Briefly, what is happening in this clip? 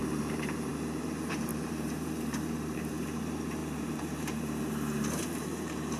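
JCB 3DX backhoe loader's diesel engine running steadily under load while it digs soil and swings the bucket to load a lorry, with a few short sharp knocks scattered through.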